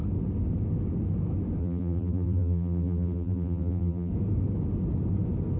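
Jet airliner cabin noise on approach to landing, heard from a window seat: a steady, loud, mostly low-pitched rush of engines and airflow with a faint steady hum above it.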